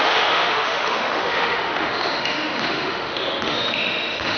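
Basketball game on court: the ball bouncing and many short high squeaks from sneakers on the floor, over a steady background of voices in the hall.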